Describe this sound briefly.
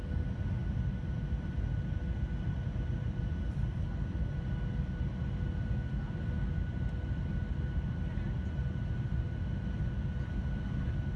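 Steady cabin noise of a Boeing 737-900ER in flight on its descent, heard from a window seat over the wing.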